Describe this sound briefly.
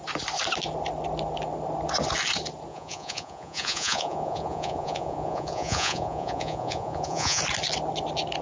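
Plastic slime molds being handled as soft clay shapes are popped out of them and dropped onto slime.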